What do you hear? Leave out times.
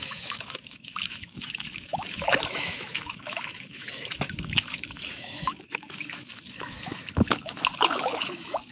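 Fish thrashing on a wet fine-mesh net at the water's surface, with irregular splashes and slaps of water as the net is handled.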